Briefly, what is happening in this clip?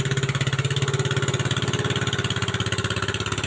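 Small engine of a walk-behind hand tractor running steadily as it plows a flooded rice paddy, its pitch shifting a little a few times.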